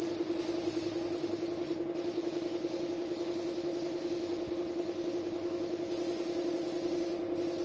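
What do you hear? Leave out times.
Air compressor motor running with a steady hum while a compressed-air paint spray gun hisses in long passes, cutting out briefly a few times as the trigger is released; a further coat of paint is being sprayed on to build thickness.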